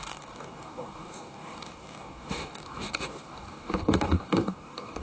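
Kitchen knife cutting a peach on a wooden cutting board: a couple of light clicks, then a quick cluster of knocks about three and a half seconds in.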